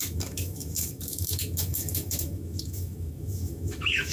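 Small plastic clicks and handling noises as the cap is worked off a spray butter bottle and the bottle is handled, over a steady low hum.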